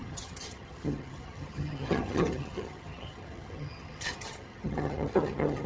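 Hand trigger spray bottle squirting water in short bursts of two or three quick sprays, repeated a few times, with a cloth wiping and rubbing against the painted steel underside of a car hood in between.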